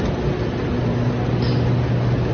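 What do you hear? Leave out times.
Train running, a steady rumble and hiss with a low hum that fades in and out.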